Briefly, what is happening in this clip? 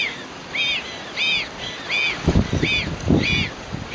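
Magellanic penguin chick peeping.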